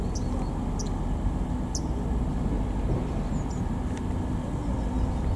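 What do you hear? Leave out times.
Open-air railway-yard ambience: a steady low rumble with a few short bird chirps over it. The sound starts after a brief dropout.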